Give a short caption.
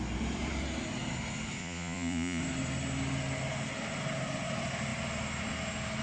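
Rear-loading garbage compactor truck running in the street.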